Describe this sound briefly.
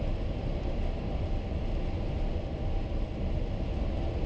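Cabin noise of a Boeing 787-8 Dreamliner in flight on approach, heard from a window seat beside the wing: a steady low rumble of airflow and its GEnx engines that stays level throughout.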